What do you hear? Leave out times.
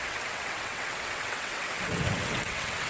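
Steady rain falling on trees and wet ground.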